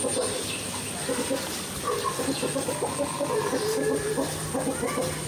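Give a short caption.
Chickens clucking, a run of short calls coming and going, over a steady high-pitched whine.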